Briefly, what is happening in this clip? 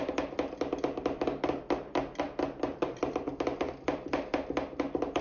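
Two metal spatulas chopping freezing ice cream base on a steel cold plate.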